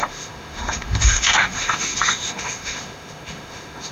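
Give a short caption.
A paper page of a coloring book being turned by hand.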